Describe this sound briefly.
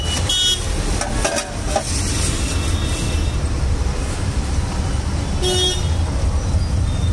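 Steady rumble of street traffic, with a few short vehicle horn honks.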